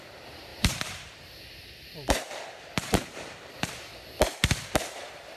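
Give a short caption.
Consumer firework cakes firing aerial shots.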